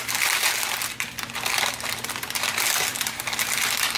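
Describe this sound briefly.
Thin plastic bags of diamond-painting drills crinkling irregularly as hands pick them up and handle them.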